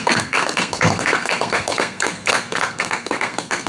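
Audience applause: many hands clapping in a dense, uneven patter of sharp claps.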